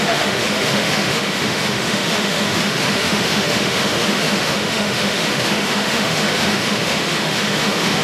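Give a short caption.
Sheet-fed offset printing press running at speed, a steady, dense mechanical whir and clatter of sheets feeding through.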